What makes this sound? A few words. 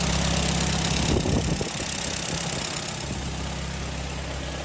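tractor engine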